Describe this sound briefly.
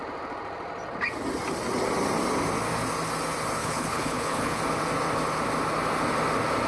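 Wood-Mizer LT35 band sawmill's engine running at low speed.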